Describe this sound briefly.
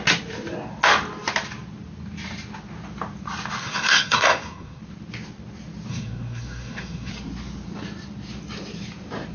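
Sharp hard-plastic clicks and knocks of a toy spring airsoft rifle being handled and a plastic barrel extension pushed onto its muzzle, scattered irregularly.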